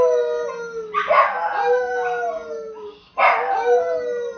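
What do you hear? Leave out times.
A small dog and a man howling together: five long howls, each sliding down in pitch.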